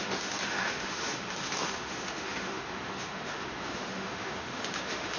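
Crinkling of Cheetos snack bags and crunching as two people eat from them: faint, scattered crackles over a steady low hum. A short, loud vocal sound comes right at the start.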